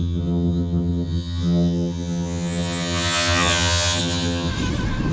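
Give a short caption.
Arrma Limitless RC car's TP Power 4070 brushless motor and drivetrain whining at high speed. The pitch climbs early on.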